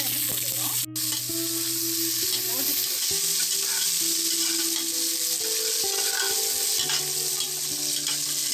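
Sliced onion and green chilli frying in hot oil with whole spices in an aluminium pressure cooker: a steady sizzle with small clicks and scrapes as they are tossed in and stirred. Under it run some low steady tones that change pitch every few seconds.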